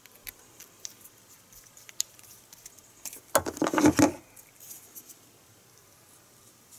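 Light clicks and handling noise of hand tools and a small sensor being handled, with a louder short clatter about three and a half seconds in.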